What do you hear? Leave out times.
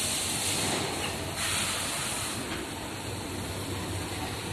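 Automatic woven-sack bagging machine running.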